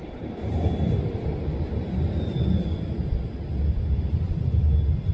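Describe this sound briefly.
Bombardier Flexity Outlook low-floor tram rumbling steadily as it runs into an underground station platform and slows alongside it.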